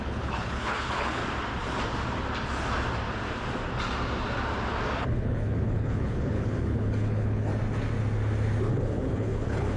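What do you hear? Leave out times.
Ice hockey skates scraping and carving on rink ice over a steady low hum.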